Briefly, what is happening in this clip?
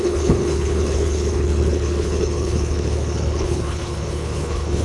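Old Detroit diesel engine of a semi truck droning steadily at highway speed, heard from inside the cab.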